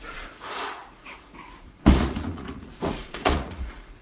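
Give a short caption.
A run of sharp bangs and thuds.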